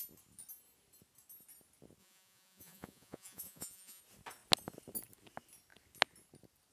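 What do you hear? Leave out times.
Scattered light clicks and taps at irregular intervals.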